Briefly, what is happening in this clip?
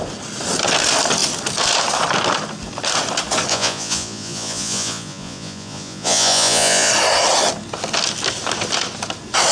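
Freshly convex-sharpened Ka-Bar BK-17 knife slicing through a glossy catalogue page as a paper-cutting sharpness test, with the paper rustling and crinkling.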